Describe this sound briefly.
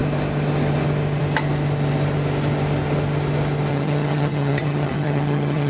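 Tow boat's engine running at a constant speed, an even drone, with the rush of water and wake around the hull. A few faint clicks are scattered through it.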